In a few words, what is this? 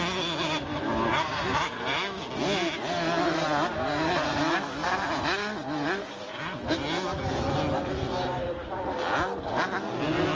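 motorcycle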